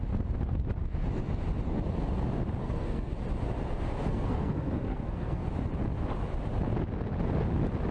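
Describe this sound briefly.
Loud, steady wind rushing over a GoPro action camera's microphone as a speedflying wing flies fast through the air.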